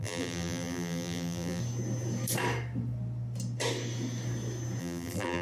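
Electric pastry dough sheeter running with a steady motor hum while a sheet of butter-and-flour is rolled through it, with four sharp clunks from the machine about a second or two apart.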